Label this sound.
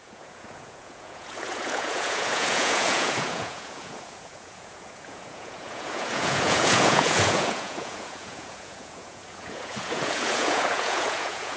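waves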